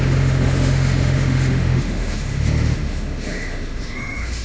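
Low, steady engine hum that drops away about two seconds in, with two short high chirps near the end.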